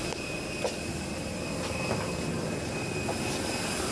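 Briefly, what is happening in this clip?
Steady high jet-engine whine over a low rumble on an airport apron, with a couple of faint knocks.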